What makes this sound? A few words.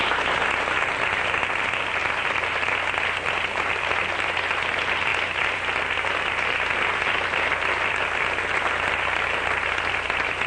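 audience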